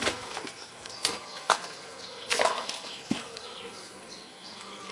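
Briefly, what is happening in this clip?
Footsteps and scuffs going down into a shelter doorway.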